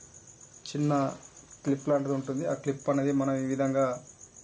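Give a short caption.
Crickets chirping, a steady high pulsing trill that runs on unbroken.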